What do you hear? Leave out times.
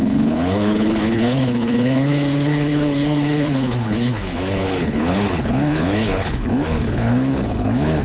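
KTM 250 EXC enduro motorcycle engine running under load on a dirt trail, its revs rising and falling as the throttle is worked.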